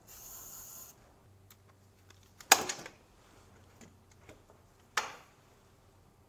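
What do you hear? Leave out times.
Aerosol spray can hissing in two short bursts into a rubber intake boot.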